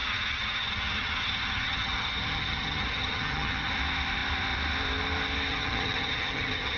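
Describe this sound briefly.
Sportbike engine at speed, heard under a heavy rush of wind. Its pitch falls and rises several times.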